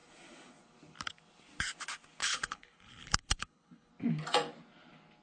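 A small metal hand tool scraping and clicking against the cast-iron frame of a Delta 14-inch bandsaw in a handful of short, irregular strokes, working off a burr. The sharpest clicks come a little past halfway, followed by one longer scrape.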